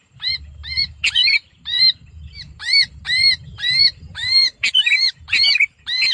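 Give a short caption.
Sooty-headed bulbul (kutilang) held in the hand giving loud, rapid distress screams.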